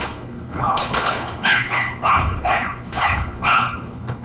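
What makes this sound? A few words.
dog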